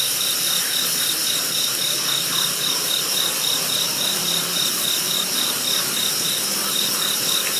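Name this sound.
cricket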